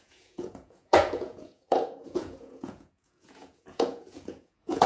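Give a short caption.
Plastic party cups being stacked and set down on a glass tabletop: a string of sharp, hollow clacks.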